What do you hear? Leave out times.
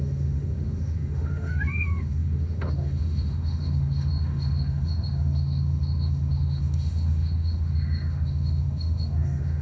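Small birds chirping over a steady low rumble.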